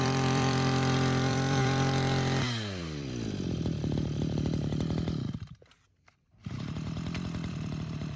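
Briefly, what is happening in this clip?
Small two-stroke Maruyama brush-cutter engine pull-started from cold with primer and choke.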